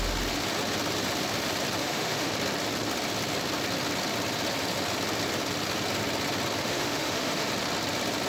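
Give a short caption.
Paddy thresher running under load, its threshing drum driven by a J190NL engine, while sheaves of paddy are fed into it: a steady, dense mechanical noise.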